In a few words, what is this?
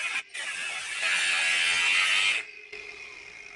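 angle grinder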